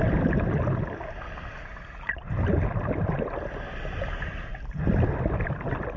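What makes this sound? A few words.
underwater water noise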